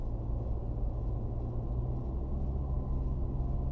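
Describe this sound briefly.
Car engine and tyre noise heard from inside a moving car.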